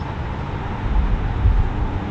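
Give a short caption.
Birds calling outdoors: short, high, falling chirps.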